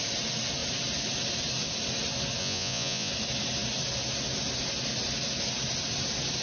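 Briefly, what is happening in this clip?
Compressed-air paint spray gun spraying automotive clear coat.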